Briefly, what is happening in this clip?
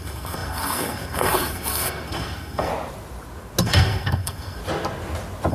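Pencil drawing short lines on a laminate cabinet door: a few brief scratchy strokes.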